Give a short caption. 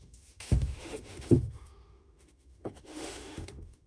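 Handling noise.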